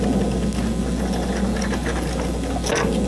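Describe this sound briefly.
Splining tool rolling rubber spline into a window-screen frame's groove, giving a faint, irregular run of small clicks and ticks.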